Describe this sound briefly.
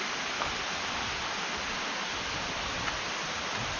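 Small rocky creek rushing over stones, a steady even rush of water, with a couple of faint taps.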